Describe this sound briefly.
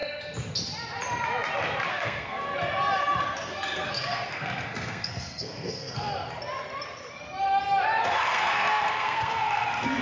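Basketball bouncing on a hardwood gym floor during play, with players' and spectators' shouts echoing in a large gym.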